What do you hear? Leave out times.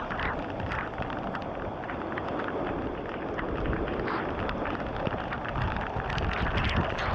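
Waterfall pouring close to the microphone: a loud, steady rush of falling water, with many small sharp ticks from spray drops hitting the camera.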